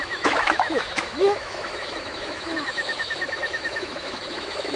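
Forest ambience: a fast, evenly pulsing insect-like trill with scattered bird chirps and a few soft clicks. The trill fades out about three and a half seconds in.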